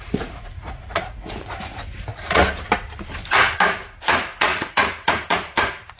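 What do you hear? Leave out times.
Sharp knocks and clatter from a metal transmission oil pan being handled.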